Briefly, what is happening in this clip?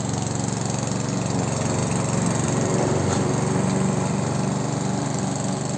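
Amber Line-B 4-in-1 petrol lawn mower running steadily while cutting grass.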